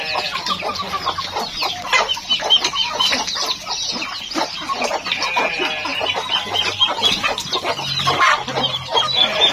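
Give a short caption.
A flock of free-range village chickens clucking and calling as they forage, with rapid high-pitched chirping running through most of it.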